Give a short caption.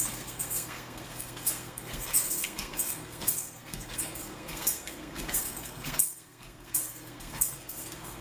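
Eating at a table: forks and a spoon clicking and scraping on plates and bowls, with close mouth sounds of chewing, as irregular sharp clicks over a steady low hum.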